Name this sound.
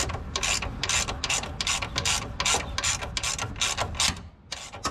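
ratchet wrench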